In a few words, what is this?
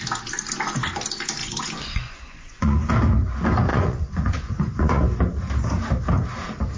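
water filter housing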